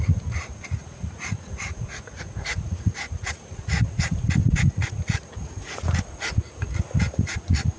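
Rubber-tapping knife shaving a thin strip of bark along the tapping cut of a rubber tree: a scratchy rasping made of many short, irregular clicks. Low thumps run underneath and are loudest about halfway through.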